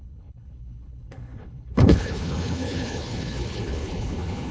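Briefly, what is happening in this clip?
Electric window of a Volkswagen Lavida: a few light clicks at the door switch.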